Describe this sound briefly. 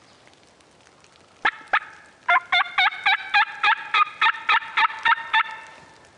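Wild turkey yelping.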